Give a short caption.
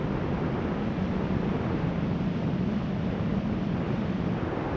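Electric motor and propeller of an RC plane running steadily in cruise flight, heard through the onboard camera with wind rushing over the microphone.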